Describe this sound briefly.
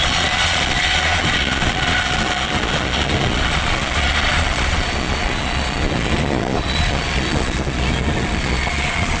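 Boeing 777 twin jet engines spooling up to takeoff power as the airliner starts its takeoff roll.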